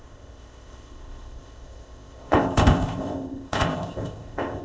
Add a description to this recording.
near fort Bengħajsa, the wind hits an iron door at a seemingly abandoned house. (SD702)